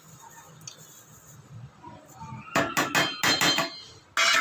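A steel plate tapped against the rim of a metal cooking pot in a quick run of about eight sharp metallic taps, knocking the last ground rice into the milk, then a short clatter of metal near the end.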